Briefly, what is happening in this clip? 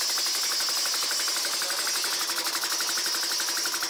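Small two-stroke engine running on compressed air fed by a hose instead of fuel: a fast, even chatter of rapid pulses over a steady air hiss.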